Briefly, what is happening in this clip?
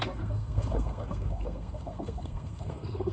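A group of guinea pigs chewing and crunching carrot pieces and grass, with many small clicks and rustles in the straw.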